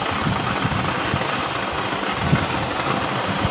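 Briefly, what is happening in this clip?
CNC cutting torch hissing steadily as it cuts through 50 mm steel plate.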